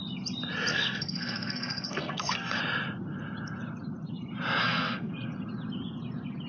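Soft swishing of water coming and going a few times as someone wades through knee-deep floodwater, with a bird's short rapid trill about half a second in.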